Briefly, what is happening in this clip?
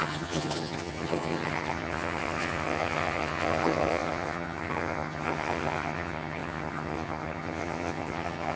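Shallow river water splashing and lapping as a husky wades and runs through it, with small waves washing at the shore.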